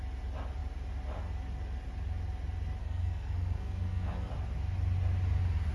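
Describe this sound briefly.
Alstom Coradia LINT 41 diesel multiple unit passing over a level crossing.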